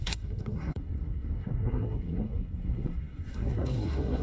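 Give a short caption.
Strong wind buffeting the microphone in gusts, with water sloshing around a kayak.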